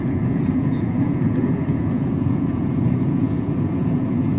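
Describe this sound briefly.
Steady hum and rumble of an MTR South Island Line S-Train, with a few faint steady tones over it. The train is standing at a signal in the tunnel, so this is its equipment and ventilation noise, not the sound of running.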